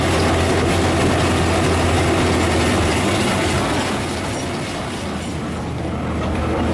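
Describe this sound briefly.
Botchan Ressha, Iyotetsu's diesel-powered replica steam tram, running on street tram rails: a steady low engine drone with wheel and rail noise.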